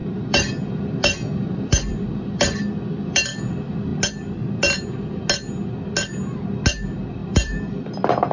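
Hand hammer striking a quenched mystery-steel scrap on an anvil in a quench break test, trying to snap the hardened piece: eleven ringing metallic blows about two-thirds of a second apart, then a short clatter near the end.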